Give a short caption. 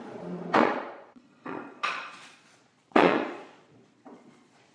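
Steel-bar clamps with red jaws clattering and knocking against glued-up hardwood strips as they are set and tightened, about six sharp wooden and metal knocks, one preceded by a short scrape.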